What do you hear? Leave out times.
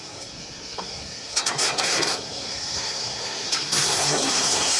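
Makita 18 V cordless angle grinder's cutting disc slicing through galvanised corrugated steel roofing sheet. The grinder whines as it spins.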